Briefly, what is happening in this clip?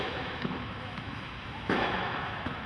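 Three tennis ball impacts, racket on ball and ball on court, each echoing in an indoor tennis hall.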